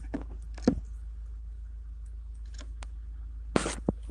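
Handling noise from a phone held close to the face: scattered light clicks and rubs over a low steady hum, with a short rustle and a louder low thump near the end.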